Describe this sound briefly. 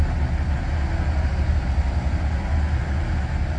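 97 hp diesel engine of a Komatsu PC138USLC-11 hydraulic excavator running steadily with a low drone while the machine works its boom and bucket.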